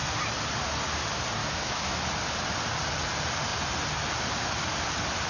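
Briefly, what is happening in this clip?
Steady rush of water falling from a waterfall, an even roar with no breaks.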